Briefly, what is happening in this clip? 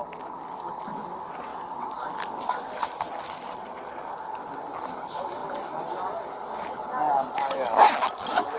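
Indistinct voices of people talking in the background over a steady hum.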